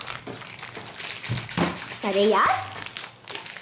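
A plastic snack wrapper crinkling and crackling in irregular bursts as it is gripped and tugged with the teeth to tear it open. About two seconds in, a short vocal sound rises in pitch.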